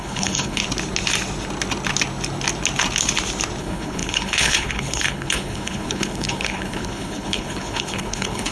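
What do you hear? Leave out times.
Plastic pyramid twisty puzzle turned by hand, its pieces clicking and clacking in irregular runs of sharp clicks, thicker in a few quick bursts.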